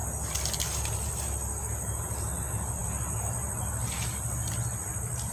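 Steady high-pitched drone of an insect chorus over a low rumble, with a few faint rustles.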